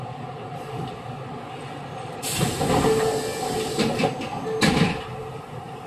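Inside a refurbished Osaka Metro 66 series train car: the steady hum of the train's equipment, broken about two seconds in by a loud burst of noise with a steady tone in it, lasting about two and a half seconds.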